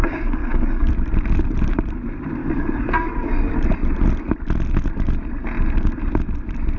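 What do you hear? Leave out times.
Mountain bike riding over a dirt trail: a steady rumble of tyres and rattling bike parts, with frequent sharp clicks and knocks. It starts abruptly as the ride gets under way.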